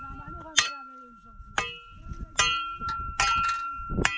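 A metal livestock bell clanking about once a second as the animal moves, each strike ringing on between clanks.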